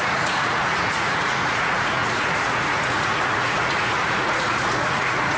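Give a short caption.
Hand applause from a group of people, with a few voices, over a steady low electrical hum.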